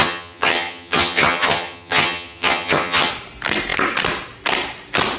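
Crackling fire: irregular sharp pops, about three a second, each dying away quickly.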